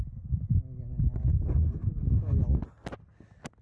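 Low rumbling wind and handling noise on a handheld camera's microphone while walking, with irregular knocks, dropping away about three seconds in. Two sharp clicks follow near the end.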